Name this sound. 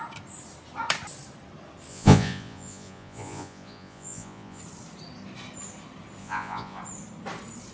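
hand tools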